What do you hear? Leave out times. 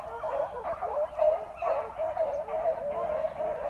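Several beagles baying at once, their overlapping, wavering cries making a continuous chorus.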